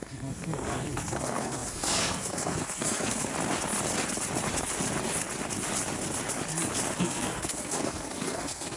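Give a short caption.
Footsteps crunching in packed snow as a person walks along a snowmobile track, with clothing rustling.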